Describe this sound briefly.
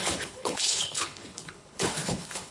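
Large cardboard shipping box and its packing being opened and handled: irregular scrapes, rustles and knocks.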